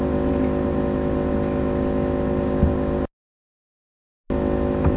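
Steady electrical hum with hiss, the background noise of the recording. It cuts to dead silence for about a second past the middle, then comes back.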